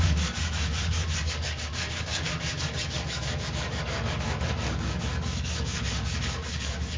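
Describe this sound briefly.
Sandpaper, 80 grit, rubbed back and forth by hand under the flat of the palm over body filler on a Volkswagen Beetle's aftermarket front fender.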